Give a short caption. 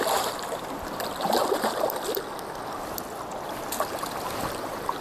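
A hooked coho salmon thrashing and splashing in shallow river water as it is drawn in and netted, in irregular bursts over the steady rush of the river.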